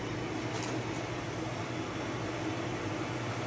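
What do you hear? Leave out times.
Steady mechanical hum and rushing noise of bakery machinery running.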